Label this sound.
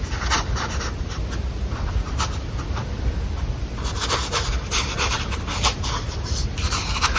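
paintbrush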